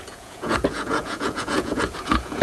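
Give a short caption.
Small metal parts handled against a brake caliper bracket as a caliper slide pin and its rubber boot are worked out: a sharp click.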